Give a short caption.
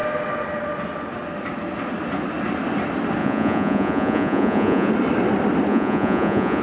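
Long freight train of car-carrier wagons rolling past at speed behind an E483 electric locomotive.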